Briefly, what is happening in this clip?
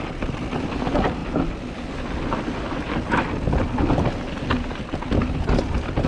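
Mountain bike (Specialized Status) riding down a rough trail: tyres crunching over dirt and rocks, with the chain and frame rattling in a steady clatter of knocks.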